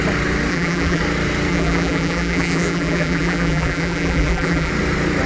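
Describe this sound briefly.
A steady engine hum that does not change, with faint voices in the background.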